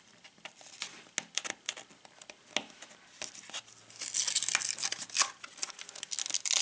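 Adhesive security sticker being peeled off a cardboard box: scattered small crackles and taps at first, then a dense crackling tear lasting about three seconds, starting around three and a half seconds in.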